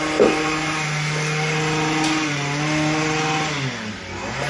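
Gas string trimmer (weed whacker) engine running steadily at high speed, heard from indoors through a window. Its pitch drops for about a second near the end, then climbs back. There is a short knock about half a second in.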